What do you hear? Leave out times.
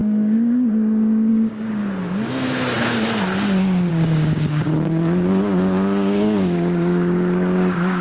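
Rally cars passing one after another at full throttle, engines revving up and dropping back through gear changes.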